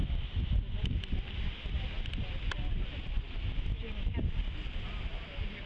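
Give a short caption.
Wind buffeting the microphone, a heavy, continuous low rumble.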